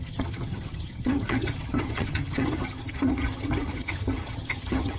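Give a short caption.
Miniature hand pump worked by its lever, with repeated clicks and squeaks from the handle.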